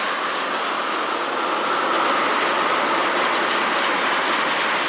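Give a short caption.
Freight train of tank cars rolling past: a steady rush of steel wheels on rail, with the wheels clicking over rail joints.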